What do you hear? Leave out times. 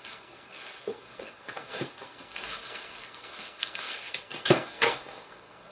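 Eating sounds: short mouth noises and smacks while chewing a burger.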